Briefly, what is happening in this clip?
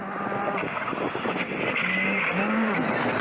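Skoda Fabia R5 rally car's turbocharged four-cylinder engine approaching and passing close on a gravel stage.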